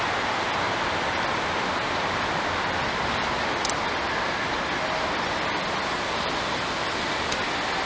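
Steady, even rush of distant city traffic.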